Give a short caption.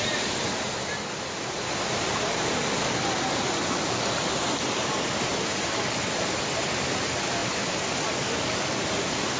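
Steady rush of the Dudh Dhara waterfall, a small fall of about 10 m on the Narmada river, water pouring over rock.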